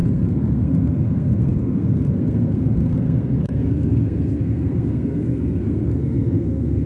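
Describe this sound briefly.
Steady cabin noise of a jetliner in its climb after takeoff, heard from a window seat over the wing: an even, deep rush of engines and airflow with a faint steady hum running through it.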